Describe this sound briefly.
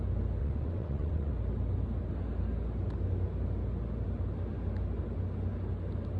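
A Tokyu 8500 series electric train creeping slowly into an underground station platform: a steady low hum and rumble, with a few faint clicks.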